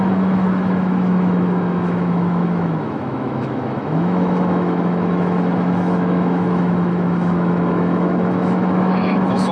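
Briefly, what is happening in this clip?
Peugeot 3008's 1.6-litre turbo four-cylinder engine pulling at high revs under hard acceleration with its six-speed automatic, heard from inside the cabin.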